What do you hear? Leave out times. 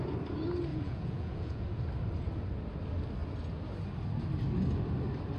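Subway train running at speed, heard from inside the passenger car: a steady rumble and rattle of wheels on rail, with a low wavering whine over it.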